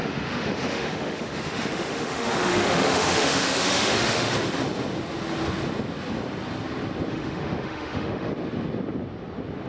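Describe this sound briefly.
Twin-engine Airbus A330-300 airliner on final approach with gear down, passing low overhead.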